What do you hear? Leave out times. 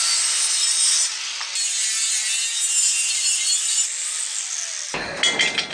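Angle grinder cutting through the steel handle collar of an empty refrigerant cylinder: long stretches of steady, high grinding, with brief breaks between cuts.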